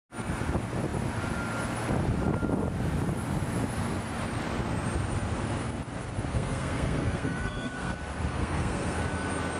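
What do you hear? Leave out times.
Construction site noise: heavy machinery engines running steadily under a dense din.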